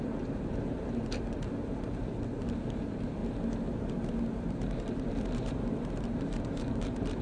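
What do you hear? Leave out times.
Steady engine and tyre noise heard inside a moving car's cabin, with a low hum and a few brief knocks.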